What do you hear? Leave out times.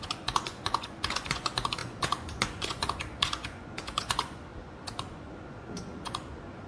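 Typing on a mechanical keyboard: bursts of rapid key clicks with short lulls between them.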